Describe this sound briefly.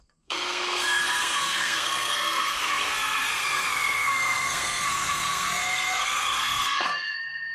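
Light taps and scrapes of a metal combination square and pencil marking out a wooden post.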